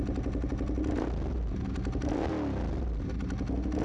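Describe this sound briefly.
Ducati Monster 821's L-twin engine, through an SC Project aftermarket exhaust, idling with several quick throttle blips, each rev rising sharply and falling back to idle.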